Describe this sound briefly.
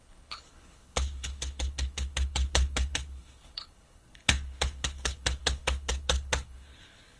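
Ink brush dabbed rapidly against paper on a drawing desk.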